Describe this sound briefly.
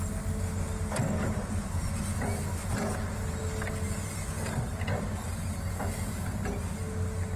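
Hitachi hydraulic excavator running steadily as it digs dirt.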